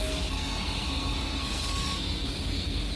Bergen National Academy of the Arts, woodshop
Bergen, Norway